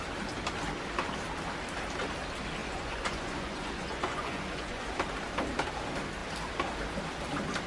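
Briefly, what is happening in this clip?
Steady rain falling on shallow water: a continuous hiss with many separate raindrop splashes on the surface.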